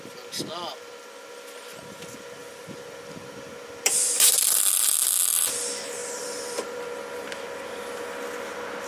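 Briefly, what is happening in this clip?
Wire-feed welder laying a single tack weld on steel sheet.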